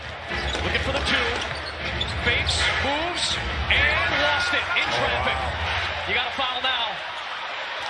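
Basketball game sound from the court: a ball being dribbled on hardwood and sneakers squeaking, over a steady arena crowd rumble with voices shouting. A long sneaker squeal comes about four seconds in.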